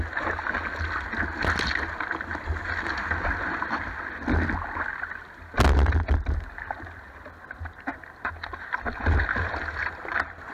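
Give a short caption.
Ocean whitewash rushing and splashing over a surfboard and the action camera mounted on its nose, with sharp knocks of water and knocks against the board.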